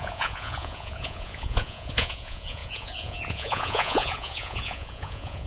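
Hands and a hooked stick working through wet pond mud and shallow water: irregular squelches, slaps and small splashes, busiest about four seconds in. A few short bird chirps sound behind.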